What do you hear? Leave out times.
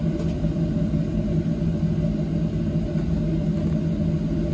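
Steady cabin drone inside a Boeing 737-700 airliner moving off the gate.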